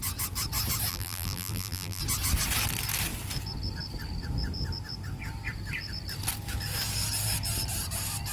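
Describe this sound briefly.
Lesser coucal chicks at the nest giving rapid, rasping begging calls in long bouts that stop and start several times.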